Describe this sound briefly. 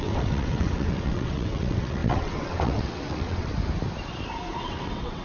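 Keihan Keishin Line train running on the rails.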